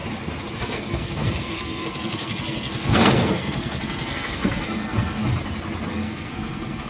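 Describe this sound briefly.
Road and traffic noise from a moving car.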